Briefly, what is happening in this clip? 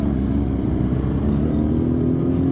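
Honda CBR250RR parallel-twin engine running at low speed in a low gear, its revs climbing slowly as the bike pulls away.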